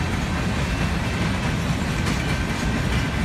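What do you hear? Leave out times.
Loaded coke hopper cars of a freight train rolling by: a steady rumble and clatter of steel wheels on rail.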